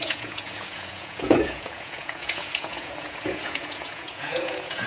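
Floured chicken wing pieces just put into hot oil in a wok, sizzling steadily with fine crackles. There is a soft knock about one and a half seconds in.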